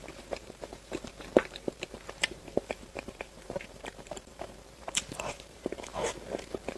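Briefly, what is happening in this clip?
Close-miked eating sounds of a soft matcha cream layered cake: moist chewing and lip smacks with a spoon scraping and scooping in a plastic cup, heard as scattered sharp clicks and smacks with louder clusters now and then.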